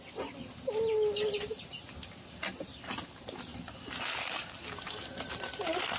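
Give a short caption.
Chickens clucking in a few short calls.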